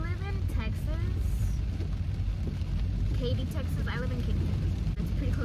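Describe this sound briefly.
Steady low road and engine rumble inside a moving car's cabin, driving on a rain-wet road.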